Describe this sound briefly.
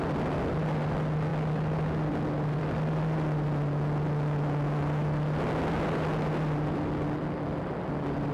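Blade Chroma quadcopter's motors and propellers humming in flight, the pitch shifting as the throttle changes.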